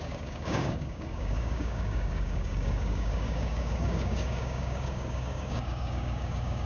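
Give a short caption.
Heavy diesel dump truck engine running as the loaded truck pulls away through sand.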